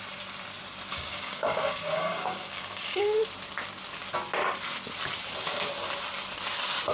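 Leftover jasmine rice being stirred in a wok of butter and minced garlic: a steady sizzle, with spatula scrapes and a few sharp knocks against the wok.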